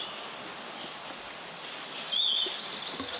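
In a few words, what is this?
waterfall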